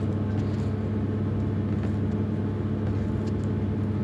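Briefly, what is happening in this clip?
Soft rustles, light taps and squishes of hands folding and pressing filled dough on a plastic oilcloth table, over a steady low hum.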